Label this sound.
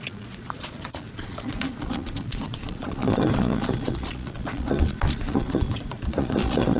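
slime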